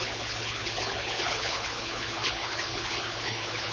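Steady rushing background noise with a low hum, and one brief click about two and a half seconds in.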